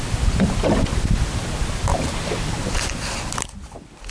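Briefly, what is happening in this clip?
Wind buffeting the microphone over open water, an uneven low rumble with scattered knocks.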